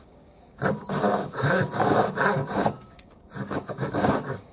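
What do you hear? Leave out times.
Harbor Freight 10-inch, 15-teeth-per-inch pull saw cutting across a wooden board with quick back-and-forth strokes. The strokes come in three runs with short pauses between them.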